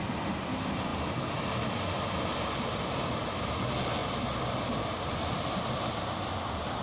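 Steady rushing of waves and churning surf, an even noise with no distinct strokes.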